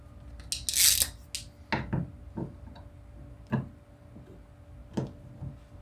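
Workshop handling noises: a short scraping rasp about half a second in, then several separate light knocks and clicks spread over the following seconds.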